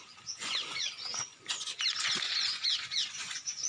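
Small birds chirping busily in the surrounding bushes: many short, quick, falling chirps overlapping one another, with a few soft knocks or rustles in between.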